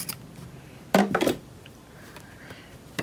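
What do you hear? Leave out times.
Cotton quilting fabric rubbing and rustling as a scrap patch is laid in place at the sewing machine.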